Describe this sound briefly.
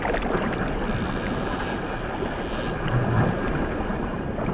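Open-sea noise of choppy water and splashing.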